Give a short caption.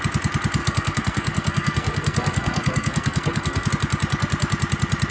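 Engine of a tracked rice-field machine running steadily with a fast, even beat.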